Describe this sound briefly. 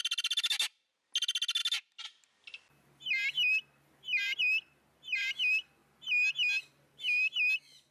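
Vulturine guineafowl calling.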